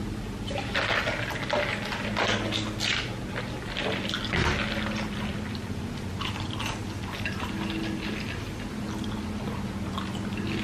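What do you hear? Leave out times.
Close-miked chewing and mouth noises from eating a chili dog and fries, with scattered small clicks.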